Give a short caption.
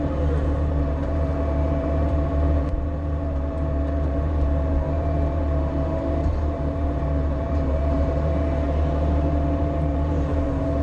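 Bobcat E42 mini excavator's diesel engine running with a steady drone, loud from the operator's seat.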